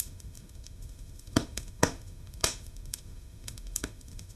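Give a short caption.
Wood logs burning in a fireplace: a low steady rumble of flames with irregular sharp crackles and pops.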